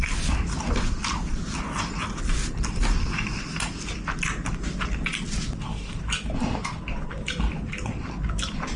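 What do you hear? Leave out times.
Close-miked chewing and mouth smacking of handfuls of rice and chicken, with many small wet clicks, and fingers squishing and mixing rice on a paper sheet.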